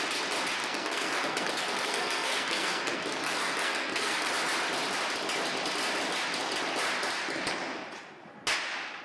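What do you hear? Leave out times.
A long string of Diwali firecrackers burning through, a dense rapid-fire chain of bangs and crackles.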